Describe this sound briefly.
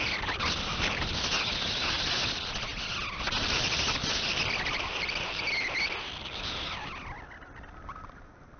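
Wind buffeting the microphone of a handheld camera on a moving electric bicycle, a loud rough rushing.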